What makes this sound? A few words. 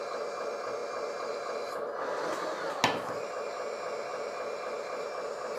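hydraulic pump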